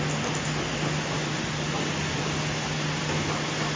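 Steady hiss with a low, even hum, like a fan or ventilation running in a small room.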